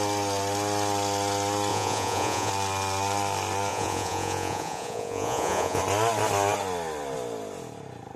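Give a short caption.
Two-stroke chainsaw with a long bar cutting into the trunk of a big mahogany tree.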